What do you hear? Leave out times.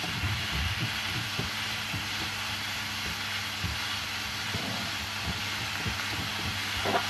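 Sliced beef sizzling in hot oil in a nonstick frying pan as it is stir-fried, a steady hiss throughout. A few knocks of wooden chopsticks against the pan come as the meat is turned.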